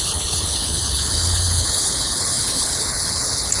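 Steady background hiss with a low hum underneath, and one sharp click shortly before the end.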